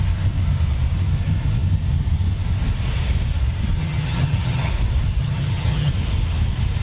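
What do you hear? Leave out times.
Boeing 737-800's CFM56 jet engines running at low power as the airliner rolls slowly along the runway after landing: a steady low rumble.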